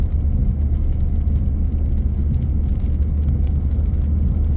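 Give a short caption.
Steady low rumble of road and engine noise inside the cabin of a car driving along at an even speed.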